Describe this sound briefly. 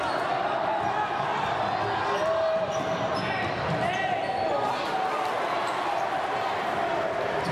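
A basketball being dribbled on a hardwood gym floor, with sneakers squeaking, under steady crowd chatter in a large, echoing gym.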